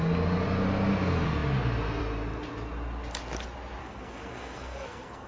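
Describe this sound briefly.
A motor vehicle drives past over a steady low traffic rumble.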